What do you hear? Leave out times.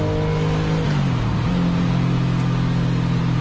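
Car engine driven hard on a race track, its note climbing as it revs up under acceleration and settling between pulls, over a steady rush of wind and road noise.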